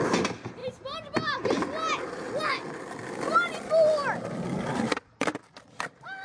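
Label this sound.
skateboard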